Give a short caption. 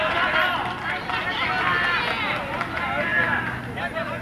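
Many voices shouting and calling out at once, overlapping, the typical calls of players and spectators at a baseball game after a double play.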